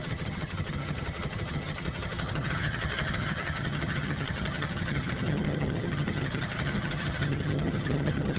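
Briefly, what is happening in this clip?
Suzuki Marauder V-twin motorcycle engine idling with a steady pulsing beat while its carburettor is being adjusted.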